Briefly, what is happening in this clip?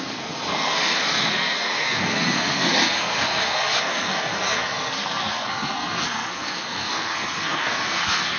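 Jet aircraft flying low passes, its engine noise rising and falling.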